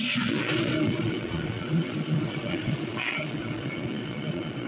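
Ingredients hitting a hot, oiled wok with a loud sizzle that fades over about a second, then stir-frying over a steady low rush from the wok burner. Short sizzling flares come about three seconds in and again near the end.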